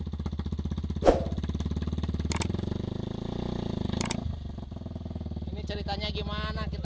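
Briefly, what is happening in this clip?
Dirt-bike engines revving up and down in repeated surges as the bikes climb a muddy, rutted trail.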